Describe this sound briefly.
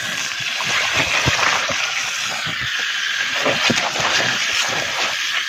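Water spraying from a garden hose nozzle and splattering onto an animal's coat and the wet gravel ground: a steady hiss with irregular splashes.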